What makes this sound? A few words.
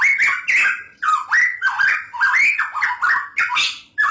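songbird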